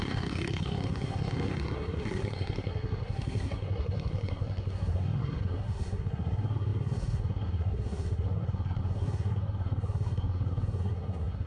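Small motorbike engine running steadily at a cruise, heard from the rider's position while riding along.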